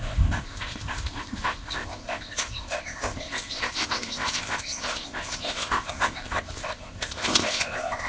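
A dog panting hard, a rapid, irregular run of breaths.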